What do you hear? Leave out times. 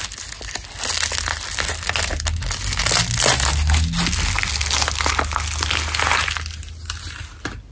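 A paper bar-soap wrapper torn and crinkled open by hand.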